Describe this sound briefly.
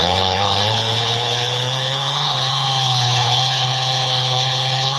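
Two-stroke chainsaw running at high revs, sawing into the trunk of a large tree.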